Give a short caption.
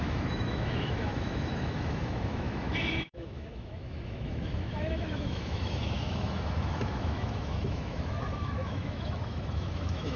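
Road traffic running steadily.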